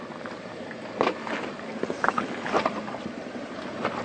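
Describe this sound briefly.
Off-road tyres of a Jeep Wrangler Rubicon crunching slowly over wet rock and loose stones, with irregular sharp cracks and pops of grit and gravel under the tread, growing louder as the vehicle nears.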